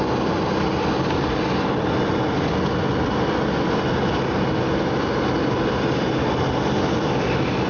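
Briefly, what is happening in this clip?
Motorhome driving at an even speed, heard from inside the cab: a steady engine hum over road noise.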